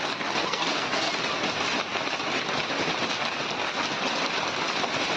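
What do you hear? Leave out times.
Heavy hail pelting down: a dense, steady clatter of countless small hailstones hitting the ground and foliage.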